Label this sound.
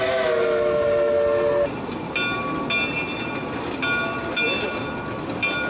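steam locomotive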